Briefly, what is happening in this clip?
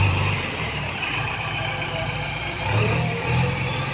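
JCB backhoe loader's diesel engine working as the front bucket pushes soil and brush along the ground.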